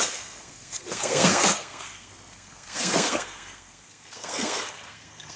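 Small waves washing onto a pebbly river shore, one wash about every second and a half.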